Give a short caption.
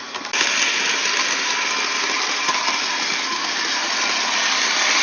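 Small HO-scale model train locomotive from a Bachmann Thoroughbred set running on its track: a steady whine and rough running from its motor and drivetrain, the sign of a cheap motor and drivetrain.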